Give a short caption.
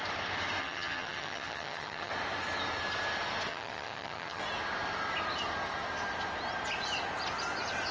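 Norfolk Southern diesel locomotives and freight cars rolling past.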